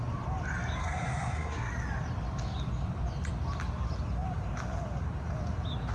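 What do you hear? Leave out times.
Morning chorus of many birds chirping and calling over a steady low rumble.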